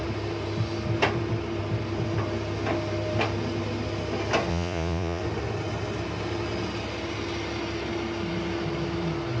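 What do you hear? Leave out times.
Komatsu PC200 hydraulic excavator's diesel engine running steadily under digging load, with a constant whine held over the drone.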